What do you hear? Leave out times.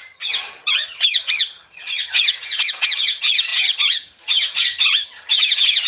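Caged Alexandrine and ring-necked parakeets giving harsh, rapidly repeated squawks in quick runs with short gaps.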